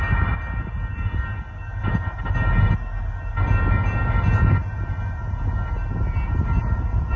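Approaching Union Pacific freight train led by an EMD SD70ACe-T4 locomotive, its low diesel rumble growing louder near the end. Steady high ringing tones from the active crossing's warning bells run over it.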